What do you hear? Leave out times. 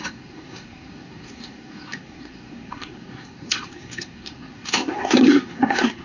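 Close-up chewing of spicy fried instant noodles and imitation squid, with irregular wet mouth clicks and smacks.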